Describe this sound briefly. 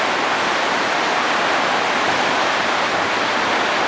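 Köprüçay River rapids rushing over boulders.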